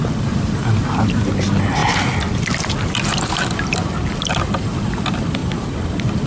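A hooked tilapia splashing at the water's surface as it is pulled in on a pole line, with a scatter of light clicks and taps about halfway through as the fish and hook are handled.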